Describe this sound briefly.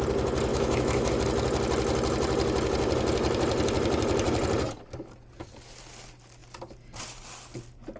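Electric sewing machine stitching a wide zigzag stitch through a playing card, its needle running in quick, even strokes. It runs in bursts with quieter pauses between.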